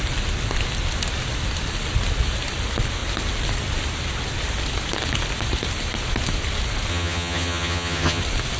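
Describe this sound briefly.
Steady rain falling on an umbrella overhead, a constant hiss with scattered sharp ticks of single drops striking the canopy.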